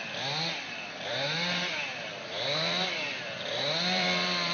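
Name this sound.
engine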